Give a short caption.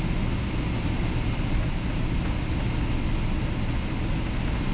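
Steady low rumble inside the cabin of a Boeing 777-200LR rolling along the ground after landing: engine noise and rumble from the wheels on the pavement, easing off slightly over the stretch.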